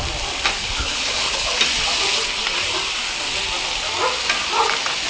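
Pork, bean sprouts and green onions sizzling steadily on a flat-top steel griddle while two metal spatula scrapers toss them. Sharp clicks and scrapes of metal on the griddle come every second or so.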